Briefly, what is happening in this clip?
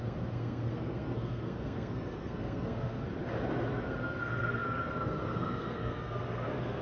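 New York City subway train approaching the platform: a steady low rumble and hum throughout.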